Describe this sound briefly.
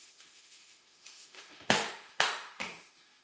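Seasoning shaken from a plastic spice shaker onto raw chicken wings: a soft, steady sprinkling.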